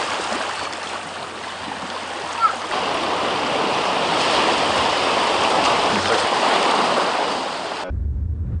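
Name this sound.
surf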